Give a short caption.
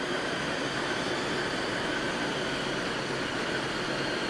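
Sendai Subway 1000N-series train running along the Namboku Line, heard from inside the car: a steady rumble of wheels and running noise with faint high-pitched tones above it.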